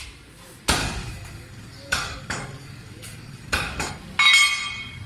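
Butcher's cleaver chopping goat leg on a wooden block: about seven sharp, uneven chops, the last one near the end giving a ringing metallic clang.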